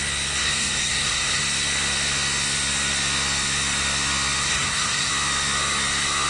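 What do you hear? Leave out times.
DeWalt cordless impact driver hammering steadily under load as it drives a long lag screw into a wooden stump.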